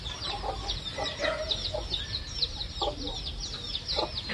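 Chickens clucking a few times over a continuous twitter of rapid, high chirps from small birds.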